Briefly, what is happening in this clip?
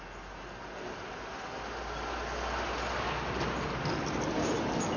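Amtrak P42DC diesel locomotive sounding its horn.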